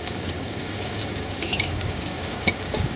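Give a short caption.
Newly lit kindling fire of split wood just catching, a soft steady hiss with a few small scattered crackles.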